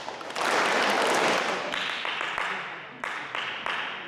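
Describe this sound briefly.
A group of children clapping, in several bursts that each start suddenly.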